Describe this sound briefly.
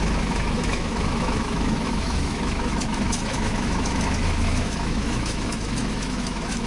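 Sonalika 750 DI tractor's diesel engine running steadily.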